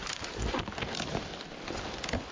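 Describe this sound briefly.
Crackling rustle of dry grass being pushed and handled at close range.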